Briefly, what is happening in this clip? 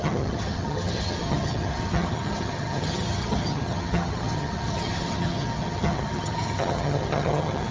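Automatic vial filling, stoppering and capping machine running.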